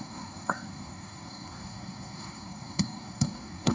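Stone pestle pounding peeled beetroot pieces in a granite mortar: three sharp strikes starting about three seconds in, roughly two a second, after a single light tap near the start.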